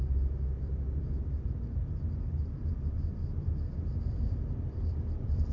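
Low, steady engine and road rumble heard from inside a car's cabin as it creeps past idling school buses, with a faint high-pitched chirring that comes and goes and is brightest near the end.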